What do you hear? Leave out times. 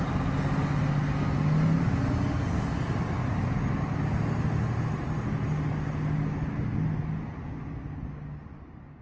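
Diesel engine of an E-One ladder fire truck running, with its pitch stepping a couple of times.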